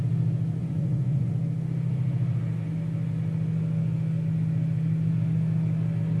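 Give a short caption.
Experimental ambient piece built from outdoor ambience recorded through an apartment window and filtered in real time.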